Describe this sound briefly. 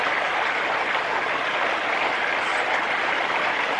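Steady rushing noise like running water.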